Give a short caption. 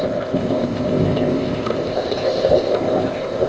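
Scuba diver breathing through a regulator, recorded underwater.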